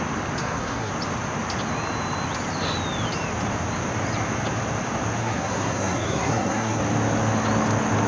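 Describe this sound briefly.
Birds chirping now and then over a steady rush of outdoor background noise.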